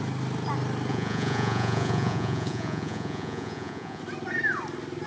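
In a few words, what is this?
engine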